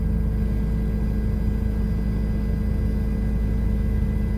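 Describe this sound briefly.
Helicopter cabin noise: a steady drone of engine and rotor, with a deep rumble and several steady hum tones, heard from inside the cabin.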